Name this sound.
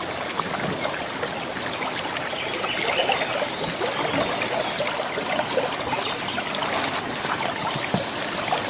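water lapping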